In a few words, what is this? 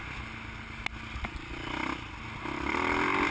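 dirt bike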